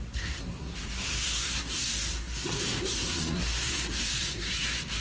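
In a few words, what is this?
paper towel wiping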